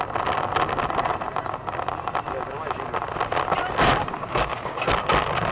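Car cabin noise of a car driving on a snowy road, heard from inside. In the second half come several sharp knocks.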